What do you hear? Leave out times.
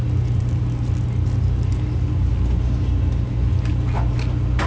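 Steady low machine hum.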